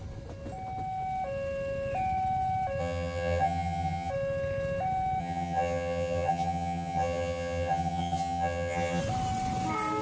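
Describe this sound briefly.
Passenger train coaches rolling past close by, a steady rumble with wheel clicks over the rail joints.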